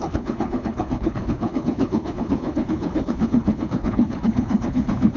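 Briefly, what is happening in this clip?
Taff Vale Railway No. 85, an 0-6-2 steam tank locomotive, working past with a train of coaches.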